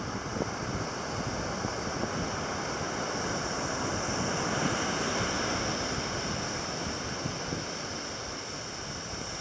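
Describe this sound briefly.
Surf washing on a shore.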